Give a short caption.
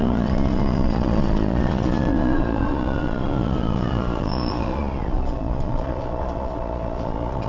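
Onboard sound of a MAN NL 263 city bus's diesel engine and automatic drivetrain.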